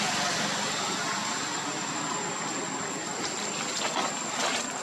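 Steady outdoor background hiss with a thin, high, unbroken tone over it, with a short sharp click or squeak about four seconds in.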